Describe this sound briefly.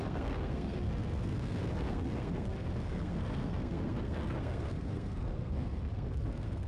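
Steady road noise from a car driving through town streets, with wind rumbling on the microphone.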